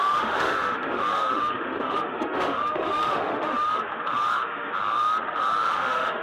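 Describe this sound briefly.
A high-revving motorbike engine, its pitch rising and falling over and over as the throttle is worked through wheelie stunts.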